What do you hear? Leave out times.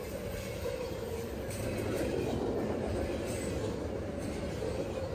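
CSX freight train cars rolling past steadily on steel wheels, clicking over the rail joints.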